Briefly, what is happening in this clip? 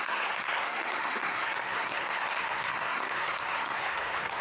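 Concert-hall audience applauding after a dance performance, the clapping dense and steady and slowly dying down.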